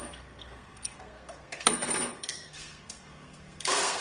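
Metal tools and engine parts clinking and knocking: a sharp metallic knock at the start and another about two seconds in, each with a brief high ring, then a short rougher clatter near the end.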